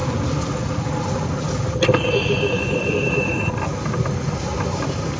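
Steady high-pitched insect drone over a hissy outdoor background. About one and a half seconds in there is a click, then a second, lower steady tone that cuts off after about a second and a half.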